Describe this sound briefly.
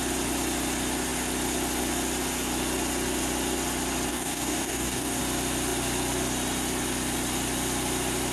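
Portable band sawmill's gasoline engine running at a steady speed while the band blade cuts through a cherry log, sawdust spraying from the cut.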